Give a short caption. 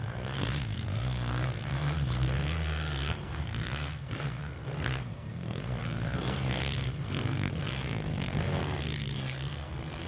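Motocross dirt bike engines revving hard and rising and falling in pitch as the bikes race through ruts and over jumps.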